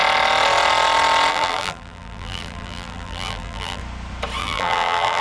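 Power screw driver running screws into a wooden ribbon board: a steady motor whine for about two seconds that stops, then starts again near the end for the next screw.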